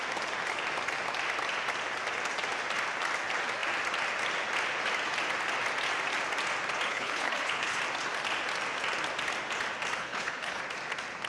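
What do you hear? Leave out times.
Audience applauding steadily.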